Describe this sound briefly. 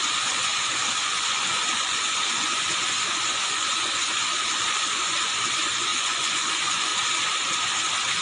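Steady outdoor background noise: an even hiss with a few constant high-pitched tones, unchanging throughout, with no distinct splashes.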